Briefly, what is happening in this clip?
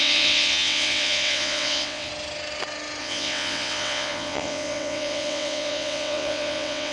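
Hydraulic deck winch running.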